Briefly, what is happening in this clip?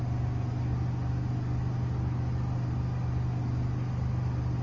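Steady low hum of a running machine, even throughout, with one sharp click late on and a fainter one shortly after.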